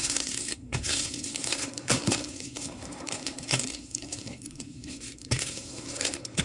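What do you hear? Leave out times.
Clear plastic packaging of diamond-painting sticker sheets crinkling and crackling irregularly as hands press and smooth the sheets flat, with a few sharper crackles.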